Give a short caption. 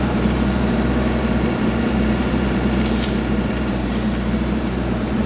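A TYM tractor's diesel engine runs steadily while a tractor-mounted tree shear cuts through brush.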